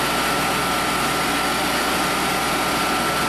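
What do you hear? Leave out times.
Carlton SP4012 stump grinder running hard, its Kohler 27 hp V-twin gas engine and spinning cutter wheel giving a loud, steady noise with a high whine.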